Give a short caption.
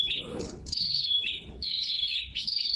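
A pair of prinias (prenjak) singing loudly.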